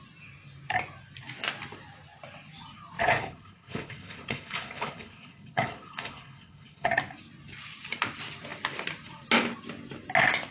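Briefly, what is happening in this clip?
Garlic cloves and candlenuts dropped by hand into a plastic food-chopper bowl: scattered light knocks and clatters at irregular intervals, a few of them louder.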